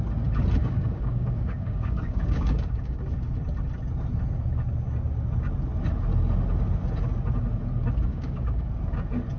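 Semi truck's diesel engine running at low speed, a steady low rumble heard from inside the cab, with a few faint clicks and rattles.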